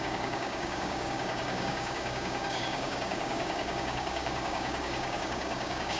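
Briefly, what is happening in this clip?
Kenworth cab-over truck's diesel engine running steadily at low revs as the rig reverses slowly.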